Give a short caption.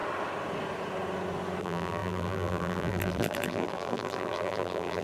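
Diesel engine of a Kubota DC70 crawler machine running steadily under load as its rotary tiller churns a flooded rice field.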